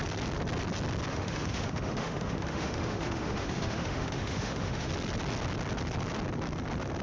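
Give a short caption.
Honda CRF250 Rally's single-cylinder four-stroke engine running steadily as the bike is ridden, heard through a phone mounted on the bike and buried under loud wind noise on its microphone.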